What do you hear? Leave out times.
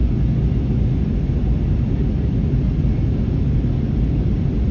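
Steady low rumble of an Airbus A321's engines and rushing air, heard inside the passenger cabin in flight.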